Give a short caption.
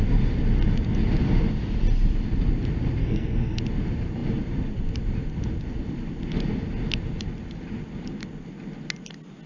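Wind rumbling on the microphone and tyre noise on a wet road from a moving vehicle, with scattered small ticks.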